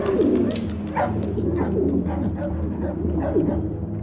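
Pigeons cooing, a series of short low calls that bend in pitch, over a steady low hum.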